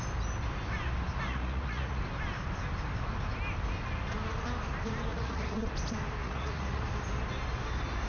berlin wall of sound-ex-deathstrip, freiheit gartenkolonie. j.dickens 020909